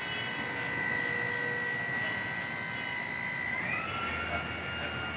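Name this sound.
hydraulic pump motor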